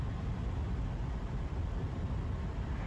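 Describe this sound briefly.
Steady low rumble of a car driving, tyre, engine and wind noise heard from inside the cabin.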